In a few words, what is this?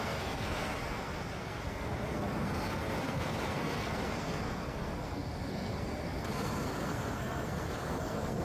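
ocean surf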